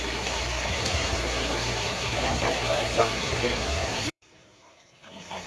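Shallow river running over stones, a steady rush of water under scattered, indistinct children's voices. The sound cuts out abruptly about four seconds in, then fades back in.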